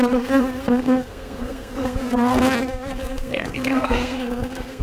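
Honey bees buzzing around an open hive: a steady hum whose pitch wavers as bees fly close past, with a few short knocks mixed in.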